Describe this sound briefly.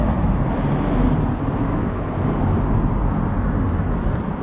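A car driving past on the road alongside.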